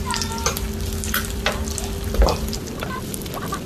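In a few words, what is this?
frying food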